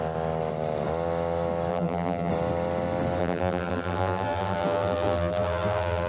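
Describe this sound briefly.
Huasheng 63cc two-stroke engine of a Chinaped X5 stand-up scooter running under way.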